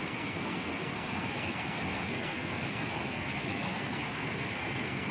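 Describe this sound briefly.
Floodwater from an overflowing lake rushing over a stone weir and down its outflow channel: loud, steady white-water noise.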